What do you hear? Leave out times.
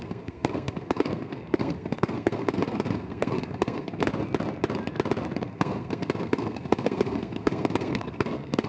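Aerial fireworks.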